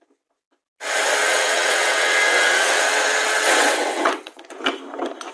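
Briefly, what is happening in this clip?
Homemade drill press boring through plywood with a spade bit in two runs: a steady motor whine over the rasp of the bit cutting wood.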